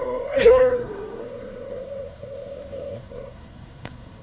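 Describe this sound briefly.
A woman crying theatrically.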